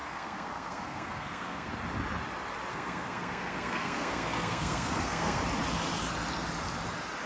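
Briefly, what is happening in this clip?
Steady city street traffic noise.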